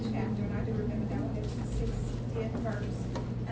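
A woman's voice speaking, over a steady low electrical hum.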